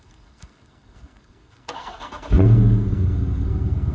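Dodge Charger's 392 Hemi V8 cranking briefly and starting about two and a half seconds in. It flares loudly as it catches, then settles into a steady idle.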